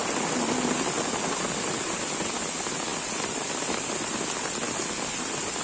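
Heavy rain pouring steadily onto a concrete rooftop and the surrounding trees and foliage.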